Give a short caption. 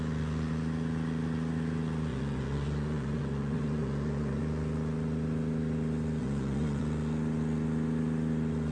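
Carlton SP7015 TRX stump grinder's engine running steadily at working speed while its cutter wheel grinds a stump. The engine note sags slightly and recovers a few times as the wheel bites into the wood.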